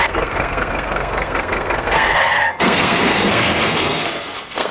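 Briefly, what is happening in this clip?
Truck engine sound from a radio-controlled toy dump truck running steadily, with a few short hisses.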